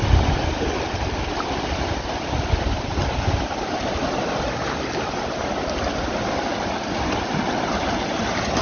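A fast-flowing river rushing steadily over rapids and rocks. A low rumble sits under it for the first three and a half seconds.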